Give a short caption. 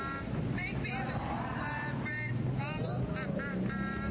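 Volleyball players shouting and calling out to one another in short, high yells through the rally, over a steady low hum.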